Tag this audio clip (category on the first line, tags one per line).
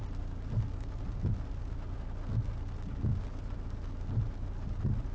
Soundscapes > Nature
autumn
car
field-recording
glass
nature
rain
raining
water
weather
window
windscreen
windshield
wipers